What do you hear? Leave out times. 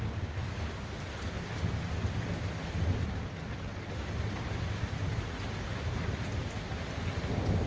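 Thunderstorm: steady heavy rain falling.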